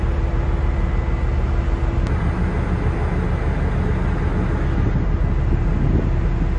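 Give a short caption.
Ferry under way: the ship's engines running with a steady low rumble and hum, mixed with the rush of the churning wake and wind on the microphone.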